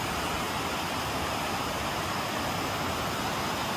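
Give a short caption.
Waterfall.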